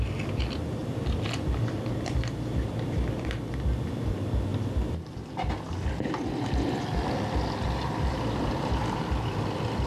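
Plastic sauce sachets crinkling and being squeezed out over instant cup noodles. About five and a half seconds in, a steady stream of hot water is poured from a kettle into the paper cup.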